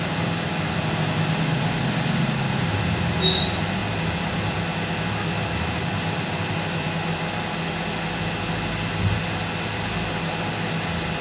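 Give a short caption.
Hot air rework gun blowing steadily, a low steady hum, as it heats a phone charging-port board to melt the solder under a newly fitted charging jack.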